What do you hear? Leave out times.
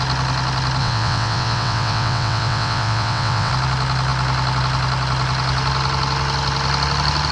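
Old truck engine serving as a sawmill's power unit, running at idle.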